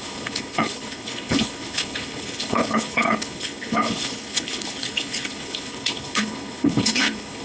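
A metal slotted spoon pressing and turning cherry leaves in a granite-coated pot of hot water while they are blanched: faint, scattered knocks of the spoon on the pot and small splashes, in three short clusters.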